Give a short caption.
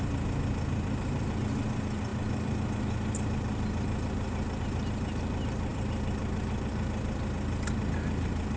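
Car engine idling steadily, a low hum with a held tone.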